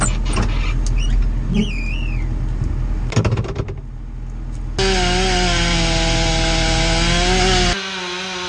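A mini excavator's diesel engine idling, with a few knocks and clatter. About halfway through, a Stihl MS262 chainsaw starts running at full throttle, its pitch sagging slightly as it cuts into the base of a honey locust. Near the end it drops in level and keeps running.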